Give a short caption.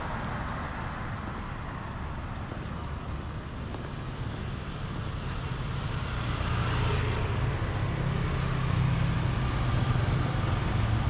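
Street traffic: a steady hum of cars and motorbikes on the road.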